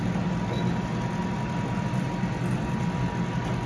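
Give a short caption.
A few light clicks and knocks from hands handling wiring and metal parts inside a commercial pizza oven's side compartment, over a steady low hum.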